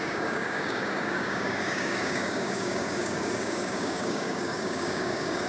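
Claas Lexion 670 combine harvester working past at close range, cutting and threshing wheat: a loud, steady running noise.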